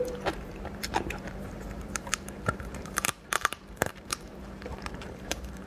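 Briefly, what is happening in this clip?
Close-up eating sounds of a raw slipper lobster: the thin shell crackling and clicking as it is pulled apart by hand, with biting, chewing and wet mouth sounds, a few louder slurp-like bursts among many quick sharp clicks. A faint steady hum runs underneath.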